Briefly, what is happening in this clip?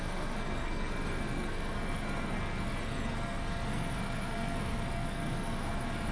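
Helicopter in flight heard from inside the cabin with the side door open: the turbine engines and rotor running steadily as a dense, loud roar with a thin steady whine.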